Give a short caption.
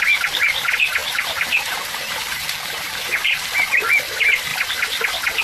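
Water from a cement-sculpted artificial waterfall trickling and splashing steadily into its pool.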